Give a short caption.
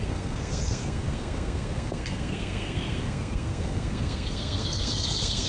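Woodland ambience.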